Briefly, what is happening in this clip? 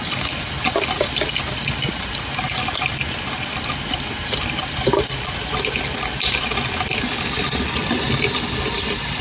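A thin stream of tap water running from a bathroom faucet into the sink, with many small splashes and ticks where a kitten's head is in the stream.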